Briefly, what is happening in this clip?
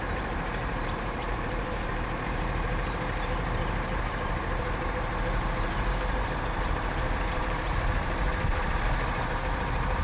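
Class A motorhome's engine running steadily while it is manoeuvred into its campsite.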